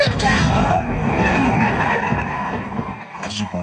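Loud steady rumble of a moving train on the tracks, with a thin steady whine above it. It swells in about a third of a second in and fades a little after three seconds.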